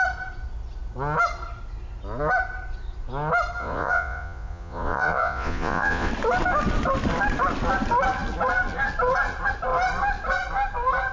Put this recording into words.
Two geese object strongly to my presence at this small lake. At the end they takeoff noisily calling back their anger. Recorded with a MixPre 3 with 2 x Beyer Lavaliers + Rode NTG3.